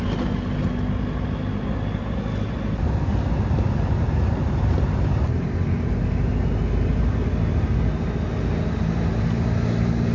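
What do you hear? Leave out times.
A 4x4 camper's engine drones steadily while driving, with tyre and wind noise.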